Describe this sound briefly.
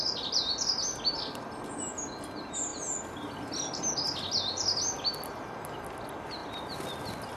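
Small garden songbirds singing and chirping in several bursts of quick high notes and trills, with quieter gaps between.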